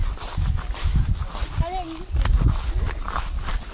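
Footsteps along a grassy field path, brushing through undergrowth and dry stalks, as uneven low thuds and rustling. A thin, steady high-pitched whine sits behind them, and a short hummed voice sound comes about two seconds in.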